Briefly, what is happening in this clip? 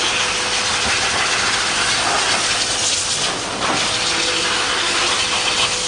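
High-velocity pet grooming dryer blowing air through its hose onto a wet dog's coat: a steady rushing hiss with a constant motor whine.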